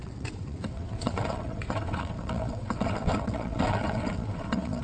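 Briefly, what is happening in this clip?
Road bike being wheeled on foot: the freewheel ticks and loose parts rattle with each bump, and cleated cycling shoes click on the pavement, over a low steady hum of distant traffic.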